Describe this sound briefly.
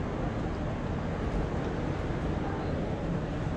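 Steady rumble and hiss inside a crowded passenger train standing at the platform with its doors open.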